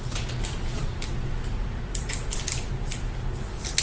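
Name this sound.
plastic sleeve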